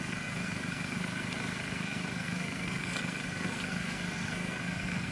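Steady engine drone at constant speed: a low hum with fainter, higher steady tones above it.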